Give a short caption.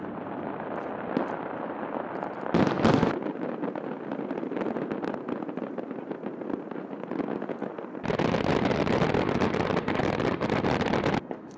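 Fireworks display.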